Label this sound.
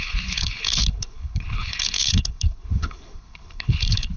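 fishing reel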